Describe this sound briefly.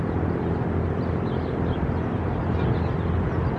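Steady, distant rumble of the Cessna 680 Citation Sovereign's twin turbofan engines on final approach with gear down. Faint high chirps run through it.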